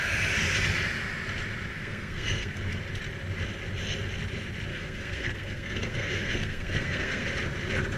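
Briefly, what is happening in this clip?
Wind rumbling over a GoPro's microphone and tyre noise from a bicycle riding on a tarmac road, building gradually louder as the speed rises, with occasional sharp clicks and knocks.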